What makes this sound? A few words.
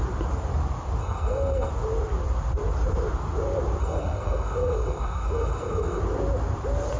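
animal call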